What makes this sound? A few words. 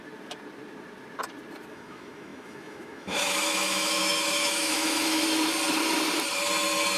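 drill press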